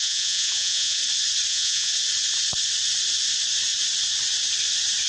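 Loud, steady insect chorus droning without a break in the forest, with one sharp click about two and a half seconds in.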